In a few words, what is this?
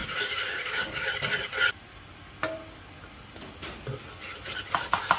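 spoon stirring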